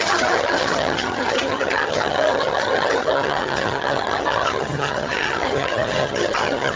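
Audience laughing and chattering together, many voices overlapping in a steady mix of giggles and murmured talk.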